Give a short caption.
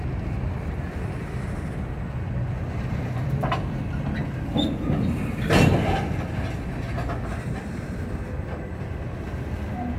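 Freight cars, boxcars and gondolas, rolling slowly past on jointed track, with a steady low rumble and occasional wheel clicks.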